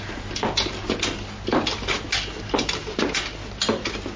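Irregular light clicks and knocks, two or three a second, from a wheeled metal gait harness walker frame rattling as a person steps along inside it, with their footfalls.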